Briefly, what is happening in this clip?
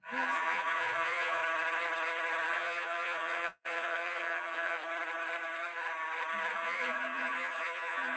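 A recorded wasp buzzing.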